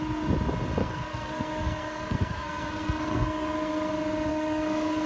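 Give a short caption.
Conmach BlockKing-12MS concrete block and interlocking paver machine running: a steady hum with a few held tones over a rumble, and scattered knocks.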